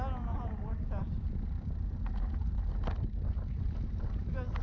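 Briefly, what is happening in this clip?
A woman talking, her voice partly buried under steady wind buffeting the action-camera microphone as she rides a recumbent trike; the low wind rumble is the loudest sound.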